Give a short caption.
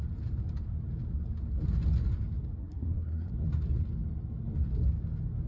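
Cabin noise of a road vehicle driving at speed on an expressway.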